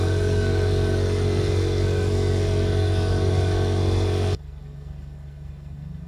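Handheld orbital sander's motor running steadily, then cutting off abruptly about four and a half seconds in, leaving only a quieter low hum.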